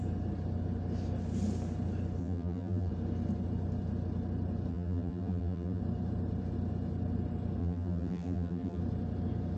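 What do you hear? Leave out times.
Cabin sound of a MAZ-105 articulated city bus under way: the engine and drivetrain give a steady low drone with a constant whine above it. A few faint, short rattles can be heard now and then.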